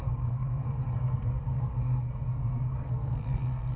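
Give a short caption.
Wind rushing over the microphone of a GoPro mounted on a moving road bike: a loud, steady, buffeting low rumble.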